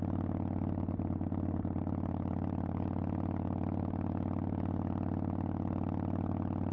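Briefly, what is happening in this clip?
Harley-Davidson Forty-Eight 1200XL's air-cooled V-twin running steadily through Vance & Hines exhaust pipes.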